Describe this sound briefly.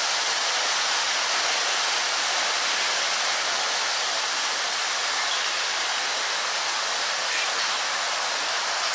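Outdoor woodland ambience.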